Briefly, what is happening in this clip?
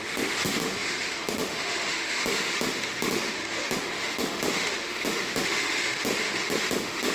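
Aerial fireworks bursting.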